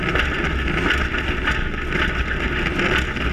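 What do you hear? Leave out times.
Off-road truck driving fast down a rough desert dirt track, heard from a camera mounted on the vehicle: a steady engine rumble and wind rush, with a constant clatter of jolts from the suspension working over the bumps.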